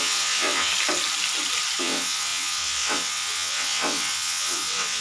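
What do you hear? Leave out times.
Chopped capsicum, green chillies, garlic and tomato sizzling in hot oil in a non-stick frying pan.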